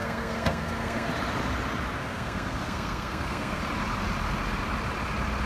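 Truck engine running steadily, its low rumble growing louder near the end.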